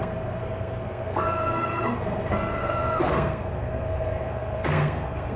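Premier Plasma CNC table's stepper motors driving the torch gantry on a dry run with no arc lit: a steady whine, rising to a higher whine for two short moves around one and a half and two and a half seconds in. Two sharp clacks come about three and four and a half seconds in.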